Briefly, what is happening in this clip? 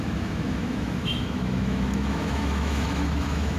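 Steady low rumble of road traffic.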